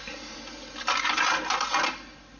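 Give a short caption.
Metal tools clinking and rattling in three short bouts, the last one longest.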